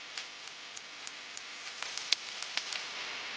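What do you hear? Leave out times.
Outdoor ambience of a waiting crowd: a steady hiss that slowly grows louder.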